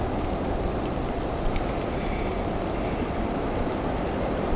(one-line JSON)
{"title": "neoscenes: coming down scree slope", "date": "2009-06-20 17:05:00", "latitude": "38.82", "longitude": "-107.30", "altitude": "2598", "timezone": "US/Mountain"}